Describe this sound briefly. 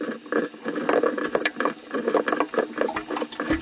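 Dense crackling and rustling of regenerator filling material as it is pressed by hand into the metal regenerator housing of an ST05G Stirling engine, with many small scrapes and taps against the metal.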